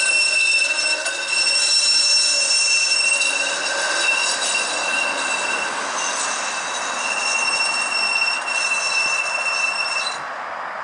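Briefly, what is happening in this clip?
Flexity Outlook streetcar's steel wheels squealing on the tight curve of the loop track.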